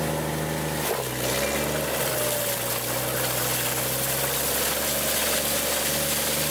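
An off-road 4x4's engine running under load at steady revs while its wheels spin in deep snow, with a brief change in revs about half a second in.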